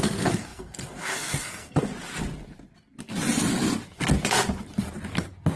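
Box cutter slicing through packing tape along the seams of a cardboard box in several scratchy strokes, with a couple of sharp cardboard knocks about two thirds of the way through as the flaps are pulled open.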